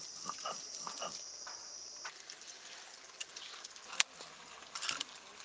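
Insects buzzing in a high steady drone that stops about two seconds in, under scattered clicks and scrapes from a stone grinding slab and its hand stone being worked.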